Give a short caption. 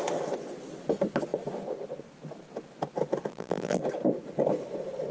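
Scissors snipping through craft paper, trimming its overhanging edge along a notebook cover in a run of short, irregular snips. Before that comes a rustling scrape as the paper-covered notebook is moved.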